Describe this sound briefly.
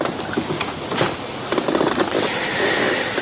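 Water dripping and trickling from a lifted fishing landing net, with scattered small clicks and knocks of fishing tackle being handled.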